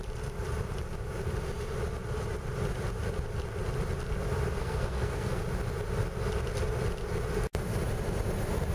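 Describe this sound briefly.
Steady road noise inside a moving car's cabin: a constant low rumble from the engine and tyres at road speed.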